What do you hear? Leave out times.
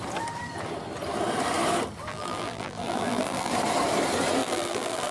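Electric motor and gear drivetrain of a scale RC rock crawler whirring under throttle as it claws up a loose dirt slope, with its tires scrabbling in the dirt. The whir stops and starts several times.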